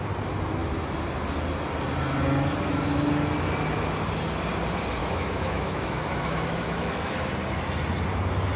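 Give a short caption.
Road traffic.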